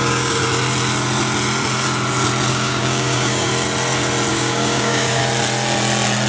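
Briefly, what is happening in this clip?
Mud truck's engine labouring through a deep mud pit while dragging a tire.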